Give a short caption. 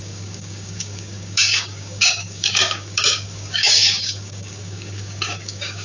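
Metal spoon scraping and clinking against a stainless-steel pot as frying ground egusi melon seed is stirred and turned so it won't stick to the pot.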